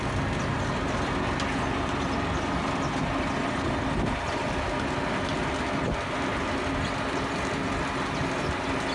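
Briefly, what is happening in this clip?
Farm tractor engine idling steadily.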